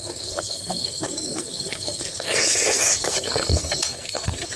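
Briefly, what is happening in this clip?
Close-up hand-eating sounds: irregular wet clicks and smacks of chewing, and fingers squishing and scraping rice and greens on a steel plate.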